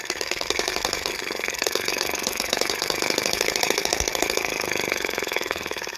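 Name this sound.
model engine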